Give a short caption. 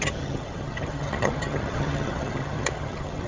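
Scattered sharp clicks and light knocks as a Briggs & Stratton Classic carburettor is handled and fitted back onto a mower engine, over a steady low rumble of wind on the microphone.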